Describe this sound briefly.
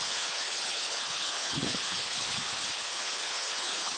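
Steady hiss of a tall waterfall, its water falling down a cliff face and breaking into spray.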